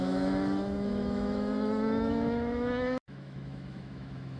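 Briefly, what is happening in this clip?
Motorcycles passing one after another through a hairpin bend, each engine note rising as the bike accelerates out of the corner.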